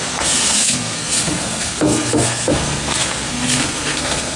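Kitchen knife trimming banana leaves on a wooden cutting board: several sharp knocks of the blade on the board, clustered around the middle, with rustling of the stiff leaves.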